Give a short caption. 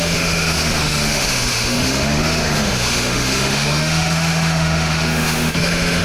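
Jet ski engine running at speed.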